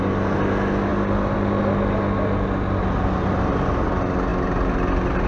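Motorcycle engine running steadily at low road speed.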